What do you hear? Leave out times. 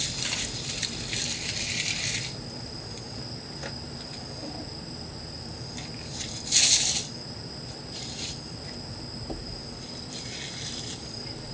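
Packaging crinkling and rustling in short bursts, with a few sharp clicks and taps, as a cup noodle is unwrapped and opened.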